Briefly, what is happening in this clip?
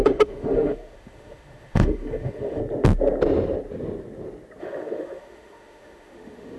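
Muffled underwater noise picked up through a camera housing mounted on a speargun: swelling rumbles of water moving past as the diver swims.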